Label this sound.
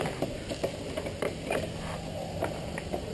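bicycle rider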